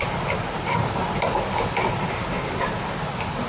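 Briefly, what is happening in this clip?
Light, irregular clicks and ticks of circlip pliers and a circlip being worked into the bore of a motorcycle clutch master cylinder held in a vise.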